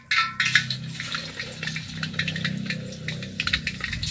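Marinated quails going into hot oil in a steel wok and deep-frying, sizzling and crackling; the sizzle starts about a third of a second in. A low steady hum runs underneath.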